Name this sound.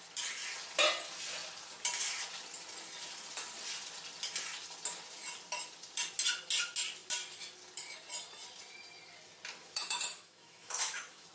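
cooking pan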